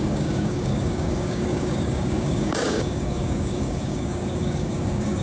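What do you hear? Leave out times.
Pitched baseballs popping into a catcher's mitt.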